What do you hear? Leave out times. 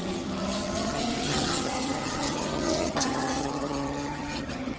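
Lamborghini Huracán race car's V10 engine accelerating hard out of a corner, its pitch climbing through the gears.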